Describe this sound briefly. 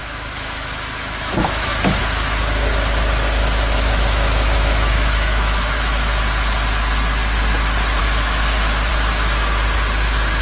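Steady low hum with a few sharp knocks.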